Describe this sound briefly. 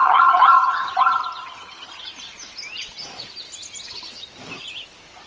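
Plains zebras barking.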